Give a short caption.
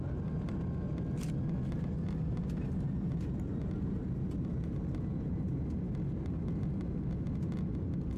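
Inside the cabin of an Airbus A310-300: steady, loud jet engine and air noise.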